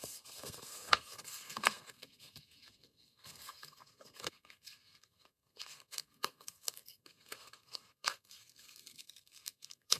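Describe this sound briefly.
Sticker sheet being handled and peeled: irregular papery rustling and tearing sounds with many small sharp clicks as stickers come off their backing.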